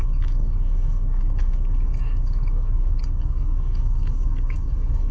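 Steady low rumble of a car's idling engine heard inside the cabin, with faint scattered clicks from dashboard climate-control buttons and knobs being pressed.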